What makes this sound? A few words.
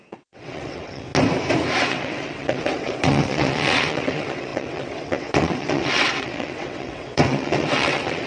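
fireworks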